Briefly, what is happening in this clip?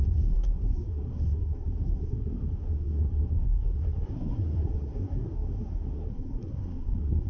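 Steady low rumble of a moving car heard from inside the cabin: engine and tyre noise on a wet road.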